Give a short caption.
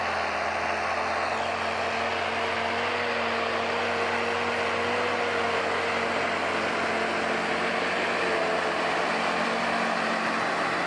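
Large John Deere tractor's diesel engine running steadily while pulling a tillage implement through soil, growing louder as it approaches and draws alongside.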